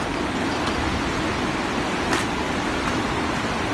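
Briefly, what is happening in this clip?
Steady rush of a tall waterfall, about 50 metres high, its water pouring down without a break, with a few faint ticks.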